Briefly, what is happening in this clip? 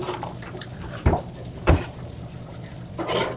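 Cookware and utensils being handled on a stove and counter.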